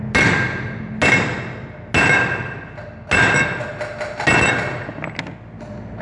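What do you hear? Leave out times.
A heavy hammer striking a steel driving disc on top of a bush, pressing it into the small end of a Caterpillar 3516 connecting rod.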